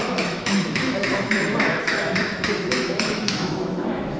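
A small hammer tapping on glazed zellige tile to chip it into shape, in quick, even strokes about three a second, stopping about three and a half seconds in.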